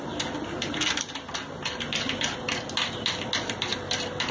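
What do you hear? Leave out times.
Quick plastic clicks and taps from handling a mini grinder (rotary tool) as its nose cap is unscrewed and small accessories are moved about, with birds chirping in the background.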